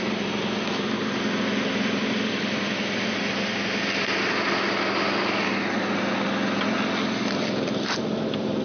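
A vehicle engine idling steadily, with a few sharp clicks and taps in the last couple of seconds as the rubber windshield gasket is handled against the glass.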